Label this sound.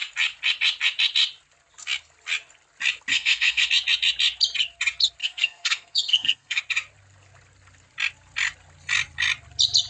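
songbird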